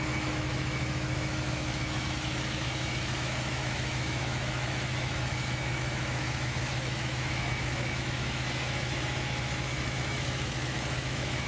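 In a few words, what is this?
fire truck engine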